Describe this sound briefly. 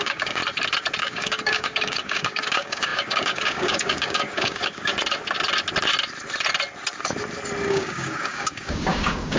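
M12 threading die being worked onto a metal pin held in the lathe chuck, giving a long run of irregular metallic clicks and ticks.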